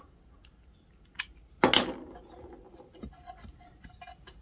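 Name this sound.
ratchet wrench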